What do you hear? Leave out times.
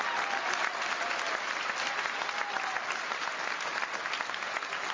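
Audience applauding and cheering.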